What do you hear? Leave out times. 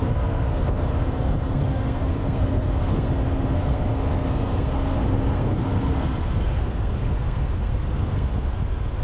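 Honda scooter engine running on the move.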